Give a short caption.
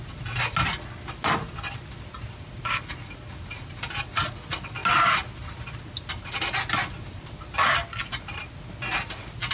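Metal slotted spoon scraping and tapping against a stainless steel pan as soft boiled rice is stirred and pressed in it. The scrapes come irregularly, a dozen or so short strokes with gaps between them.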